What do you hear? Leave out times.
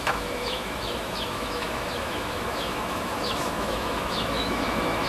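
Handling sounds at an idle sewing machine.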